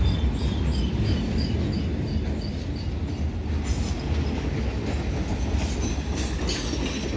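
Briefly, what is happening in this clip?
Freight cars of a Great Lakes Central Railroad train rolling past close by.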